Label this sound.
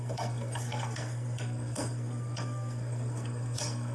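switch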